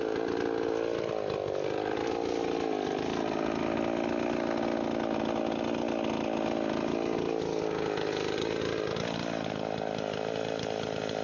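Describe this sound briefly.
Gas chainsaw cutting through a log at full throttle, its engine note wavering as the chain bites.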